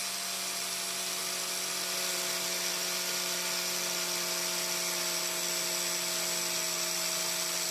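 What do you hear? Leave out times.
Handheld angle grinder running steadily, its spinning disc grinding grooves into a wooden hiking-stick handle to carve a diamond grip pattern.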